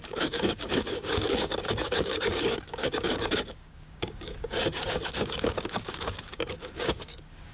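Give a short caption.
Ice scraper rasping over and over across a car window's glaze of freezing-rain ice, in runs of strokes broken by a few short pauses.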